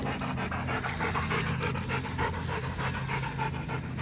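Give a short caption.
Rottweiler panting steadily as it sniffs around a hole it has dug in the soil.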